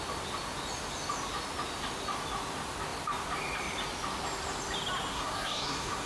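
Woodland birds singing, a scatter of short chirps and quick sweeping whistled calls, over a steady low rush of wind.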